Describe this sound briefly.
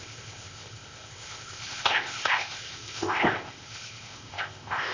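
Onion-tomato masala sizzling with a steady hiss in a clay pot on a low flame.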